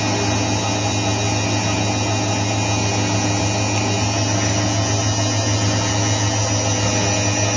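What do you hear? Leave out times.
Candy CS 105 TXT R front-loading washing machine on its spin cycle, the drum turning at a constant high speed: a steady hum with a high whine over it.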